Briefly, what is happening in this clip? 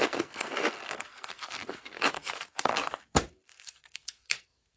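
Rubber filler balloons handled over a glass bowl of slime, emptying plastic beads and sequins onto it: crinkling rubber with many sharp clicks and knocks. It comes in two long bursts with a short pause between.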